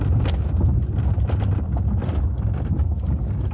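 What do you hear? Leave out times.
Car crawling down a rough dirt and gravel trail, heard from inside the cabin: a steady low rumble of tyres and suspension over the rutted ground, with frequent small knocks and rattles as stones and bumps hit the car.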